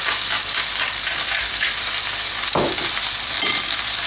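Two pork chops frying in hot oil in a frying pan: a steady sizzle with many small crackles and pops.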